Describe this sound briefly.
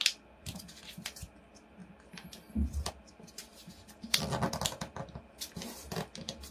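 Origami paper crackling and rustling as it is folded and pressed into creases by hand: irregular sharp crinkles.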